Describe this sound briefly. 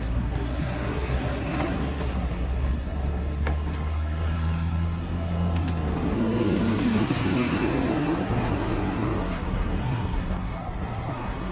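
Road traffic on a city street, cars and heavier vehicles passing.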